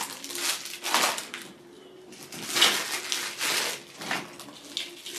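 Clear plastic wrapping crinkling and rustling as sunglasses are handled and unwrapped from their case, in a run of irregular rustles with a brief lull near two seconds and the loudest crinkle around three seconds in.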